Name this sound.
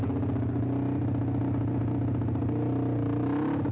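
engine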